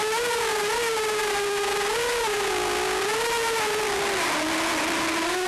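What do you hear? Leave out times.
FPV drone's motors and propellers whining loudly as it flies.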